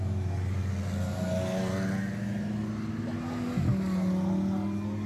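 Race car engines running at low speed as cars roll past in procession on a formation lap. One engine's note climbs slowly for about four seconds, then drops abruptly with a short thump and carries on steady at a lower pitch.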